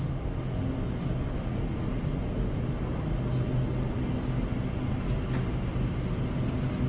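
Steady low electrical hum and rumble of supermarket refrigerated display cases and store ventilation in a freezer aisle.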